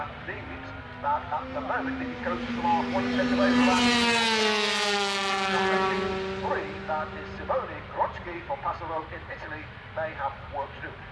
Unnamed Road, Derby, UK - british motorcycle grand prix 2007 ... 125 qualifying 2 ...
british motorcycle grand prix 2007 ... 125 qualifying 2 ... one point stereo mic to minidisk ...
England, United Kingdom, 23 June 2007